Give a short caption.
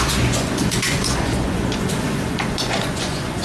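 Crocodiles crunching snail shells in their jaws: scattered sharp cracks and clicks at irregular intervals.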